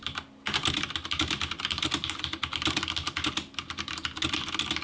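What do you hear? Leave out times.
Continuous typing on an Akko 3087 Ocean Star 87-key mechanical keyboard with Cherry MX Brown switches and PBT keycaps: a dense run of key clacks.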